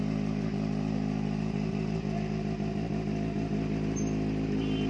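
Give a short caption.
Kawasaki Z800's inline-four engine running at a steady idle.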